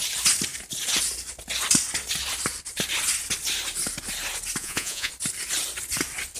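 Footsteps crunching through deep fresh snow at a walking pace, about two steps a second.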